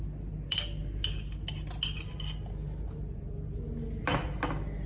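Metal spoon clinking against small glass spice jars and the mixing bowl as spices are scooped out and sprinkled over raw chicken: a scattering of light, sharp clinks, the loudest about four seconds in.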